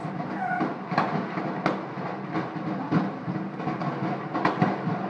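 Large fire at an exploded petrol station burning with a steady rumbling roar, broken by irregular sharp pops and cracks.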